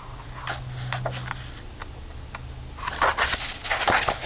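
Paper handling: a few faint light clicks, then pages rustling as a card deck's guidebook is leafed through, growing louder from about three seconds in.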